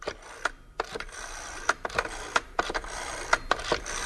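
A run of irregular sharp clicks and knocks, about three or four a second, over a steady hiss that grows louder about a second in.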